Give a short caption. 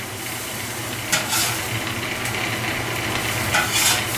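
A cheese quesadilla sizzling on a flat-top griddle, with a few short clatters as it is worked and flipped. A steady low hum runs underneath.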